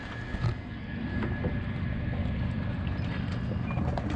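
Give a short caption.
Tow vehicle and boat trailer rolling slowly over a wet gravel launch ramp: a steady low rumble of engine and tyres with scattered small knocks and crunches.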